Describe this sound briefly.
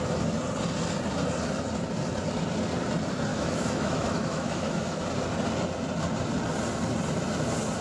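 Blower-fed waste-oil burner, built from a fire extinguisher bottle, burning at full output: a steady rush of flame and blower air.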